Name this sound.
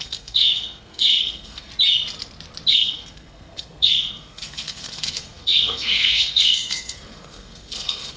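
parrot wings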